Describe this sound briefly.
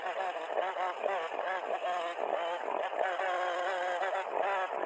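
Chainsaw engine running and carving into a wooden log, played back fast-forwarded, its pitch wavering up and down rapidly.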